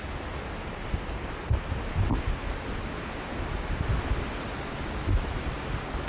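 Action-camera microphone noise while walking: a steady hiss with a thin, high, unchanging whine, broken by a few dull knocks about one, two and five seconds in. Near the end the sound cuts out abruptly.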